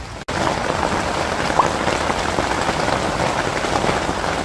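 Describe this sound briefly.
Heavy rain falling steadily.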